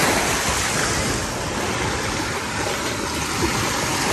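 Steady rush of sea surf washing on the shore, with wind buffeting the microphone.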